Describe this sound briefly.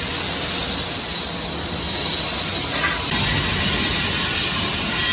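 Wire-feed arc welding on steel.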